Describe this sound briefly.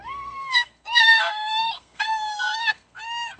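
Young goat bleating in distress, a rapid series of about a dozen high, wavering cries as it is seized.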